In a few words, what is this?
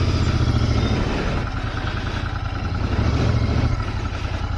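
motorcycle engine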